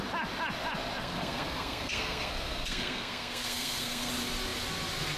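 Fabrication-shop background noise: a steady hiss with a couple of sharp clicks, the hiss growing brighter about halfway through.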